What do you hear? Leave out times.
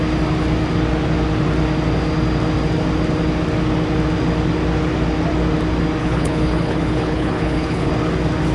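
Steady engine drone at idle, holding a few fixed tones over a low rumble without any change in pitch or level.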